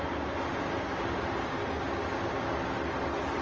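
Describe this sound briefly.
Masteel ML1436120NOZ CNC hollow-spindle lathe running unloaded, its 32-inch four-jaw chuck spinning with no workpiece and no cut being made. It makes a steady, even machine hum with a few held low tones and a thin high tone above them.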